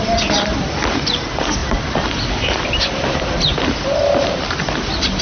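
A dove cooing softly, one call near the start and another about three and a half seconds in, over a steady thin high-pitched whine and scattered light ticks.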